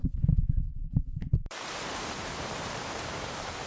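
A rapid run of low, irregular thumps that cuts off suddenly about one and a half seconds in, giving way to the steady hiss of heavy rain that continues unbroken.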